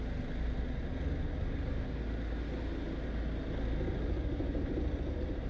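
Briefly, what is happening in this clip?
Heavy diesel earthmoving machinery running steadily with a deep, continuous engine rumble.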